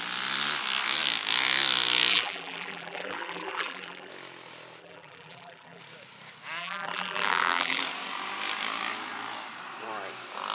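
Dirt bike engines revving on a motocross track, the sound swelling twice, about one and a half seconds in and again about seven and a half seconds in, the pitch rising and falling with the throttle.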